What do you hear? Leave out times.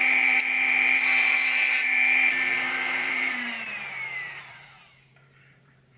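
Handheld rotary tool with a small sanding drum running at a steady high whine, sanding the edge of a small wooden piece, with a scratchy sanding noise that comes and goes.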